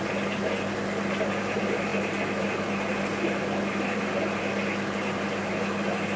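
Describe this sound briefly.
Aquarium pump running with a steady low hum and an even rush of moving water.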